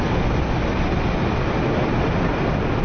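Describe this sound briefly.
Boeing 737-800 airliner's CFM56 jet engines, a steady loud rumble as it lands and rolls out on the runway.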